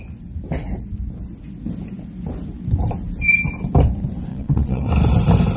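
Handling noise and footsteps from a phone camera being carried across a room. There are a few soft knocks, two brief high squeaks and a low rumble that grows louder near the end.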